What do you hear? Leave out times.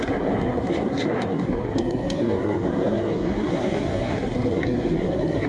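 Wind buffeting the microphone of a camera carried on a moving bike, a loud steady rumble with a few light ticks scattered through it.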